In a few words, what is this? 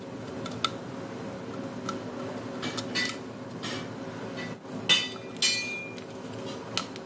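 electrical connector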